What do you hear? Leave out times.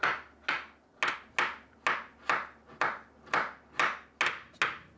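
Kitchen knife chopping cacao butter on a wooden cutting board.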